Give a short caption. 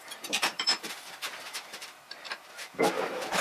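Sped-up workshop handling sounds.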